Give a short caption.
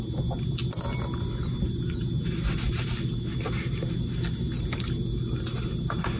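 Small objects being handled.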